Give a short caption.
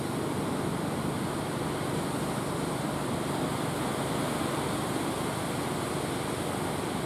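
Ocean surf breaking and washing up the beach in a steady rush.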